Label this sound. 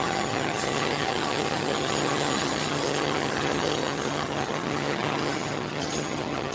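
freight train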